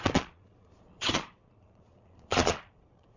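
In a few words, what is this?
knock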